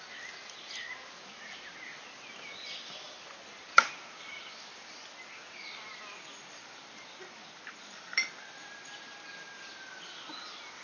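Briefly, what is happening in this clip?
Scattered sharp clinks and taps of a utensil and fingers against a glass mixing bowl as butter and flour are worked into a crumbly dough.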